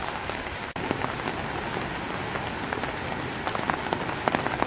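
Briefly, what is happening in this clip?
Steady rain falling: an even hiss with many separate close drop hits scattered through it.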